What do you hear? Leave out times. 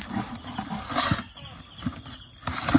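Irregular knocks and rustles of a net crab trap being shaken out over a plastic bucket that holds the caught crabs and shrimp.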